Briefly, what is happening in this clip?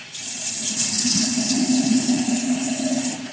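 Bathroom tap running into a sink while water is scooped and splashed onto the face to rinse off soap. The running tap gives a steady hum under the water noise, which swells and drops in repeated rounds with short lulls between.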